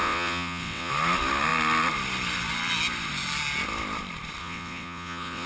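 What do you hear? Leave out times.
Honda CRF250R's single-cylinder four-stroke engine being raced: revving up and dropping off again and again, the pitch rising as the throttle is opened and falling back off the throttle.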